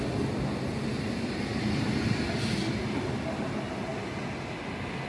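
Train passing through a station on platform 4 without stopping: a loud, steady rumble of the train on the rails that begins to fade near the end.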